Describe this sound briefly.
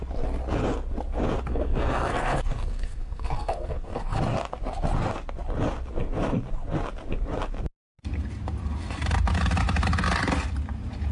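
Close-miked crunching and chewing of ice.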